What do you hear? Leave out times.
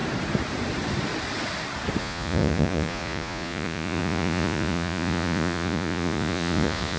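Heavy surf from a rough sea breaking and washing over rocky shore ledges, a continuous rush of foaming water, with wind buffeting the microphone.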